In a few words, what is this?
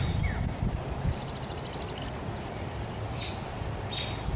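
bird song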